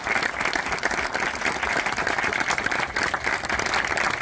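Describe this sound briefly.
Cinema audience applauding: a steady, dense patter of many hands clapping, with some hands clapping close by.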